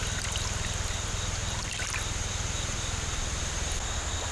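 Shallow river water running and lapping steadily at the bank, with a few faint clicks about halfway through.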